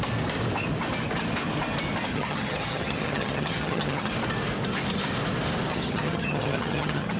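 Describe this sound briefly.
CN Q101 intermodal freight train's double-stack container cars rolling past at a level crossing: a steady, loud rumble with the click and clatter of wheels on the rails throughout.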